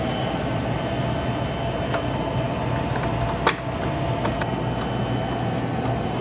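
Steady background mechanical hum, with a few light clicks and one sharper click about three and a half seconds in as a metal shield plate is set back over a computer's motherboard.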